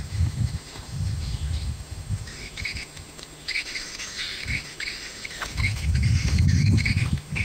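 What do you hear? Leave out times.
Outdoor pond-side ambience.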